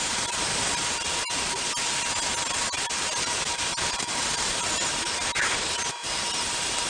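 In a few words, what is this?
hiss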